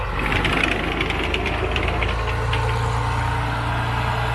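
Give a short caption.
Tsugaru Railway diesel railcar pulling away under power.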